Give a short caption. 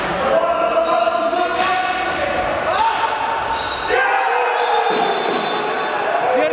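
Indoor hockey play in a sports hall: shoes squeaking on the wooden floor, sharp knocks of sticks on the ball, and players' shouts, all echoing in the hall.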